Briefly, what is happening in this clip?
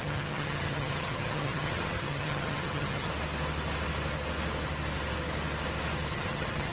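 Large sawmill band saw running steadily as it cuts lengthwise through a thick suar (rain tree) log fed on the carriage: a constant low motor hum under the hiss of the blade in the wood.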